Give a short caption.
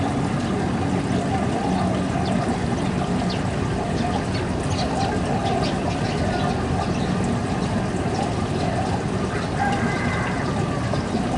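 Steady trickle and splash of running water from a pool-garden water feature, with a few faint bird chirps now and then.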